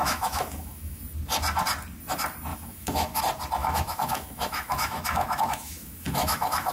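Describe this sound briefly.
A metal coin scraping the coating off a lottery scratch-off ticket, in quick rasping strokes that come in several spells with short pauses between them.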